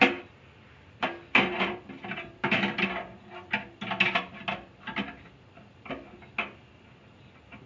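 Clicks and knocks of the 852D rework station's hot-air handpiece being handled and fitted against its holder bracket on the case, a quick irregular run of sharp taps that stops about two-thirds of the way through.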